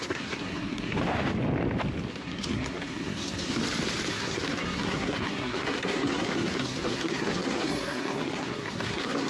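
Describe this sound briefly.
Cube Stereo Hybrid 160 SL e-mountain bike rolling fast downhill over a rough trail: continuous crackling and rattling of tyres on stones and dirt, picked up by a chest-mounted action camera.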